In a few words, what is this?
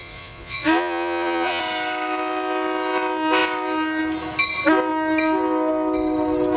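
train horn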